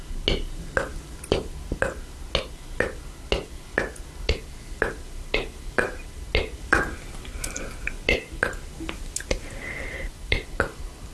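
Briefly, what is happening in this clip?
Slow, close-miked ASMR mouth sounds.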